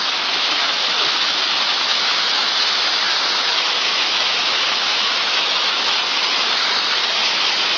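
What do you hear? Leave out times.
Hail falling: small hailstones striking the paved ground in a dense, steady hiss that does not let up.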